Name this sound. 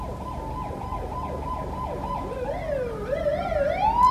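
siren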